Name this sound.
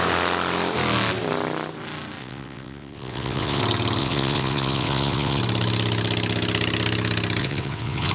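motorcycle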